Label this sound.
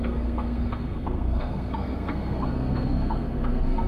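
turn signal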